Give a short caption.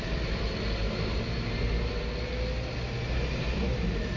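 Scania K230UB single-deck bus heard from the rear of the saloon while under way and driven hard.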